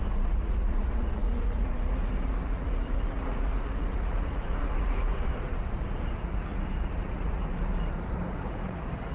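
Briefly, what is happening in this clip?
Traffic on a busy city street: a steady rumble of buses and cars going by.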